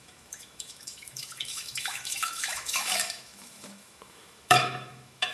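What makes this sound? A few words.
pouring liquid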